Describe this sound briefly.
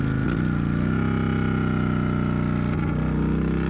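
Harley-Davidson V-twin touring motorcycle riding hard.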